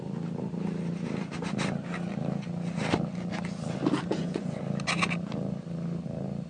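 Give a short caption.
Young tabby cat purring steadily, a low pulsing rumble close to the microphone.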